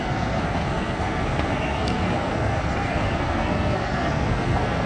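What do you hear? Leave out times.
Steady rushing of a fast-flowing river current, an even noise with no distinct events.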